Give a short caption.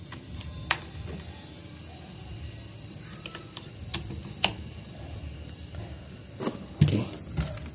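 Small 300 W electric hot air gun switched on.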